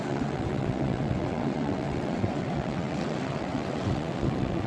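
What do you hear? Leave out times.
Ocean surf breaking and washing up the sand, a steady rushing noise.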